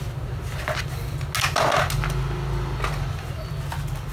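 Handling clatter as a plastic battery charger and its cord are picked up off a cardboard floor: a click about half a second in, then a quick cluster of sharp knocks about one and a half seconds in, over a low steady hum.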